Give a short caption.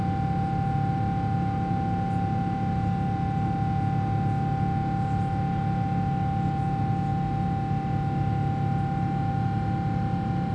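A Boeing 777-300ER's GE90-115B turbofan at climb thrust, heard inside the cabin: a steady deep rumble with the buzzsaw drone of several unchanging tones from the fan.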